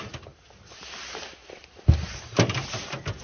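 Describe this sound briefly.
Close handling noise: irregular knocks, bumps and rustling.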